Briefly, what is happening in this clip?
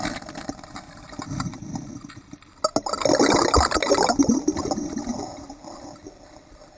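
Muffled underwater sloshing and bubbling of an Entlebucher Mountain Dog paddling close to the camera, heard through a sealed underwater camera housing. It comes in irregular swishes.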